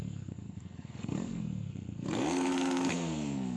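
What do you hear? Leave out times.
Bajaj Rouser NS 200's single-cylinder engine revving hard through the gears. Its pitch climbs and drops at each shift.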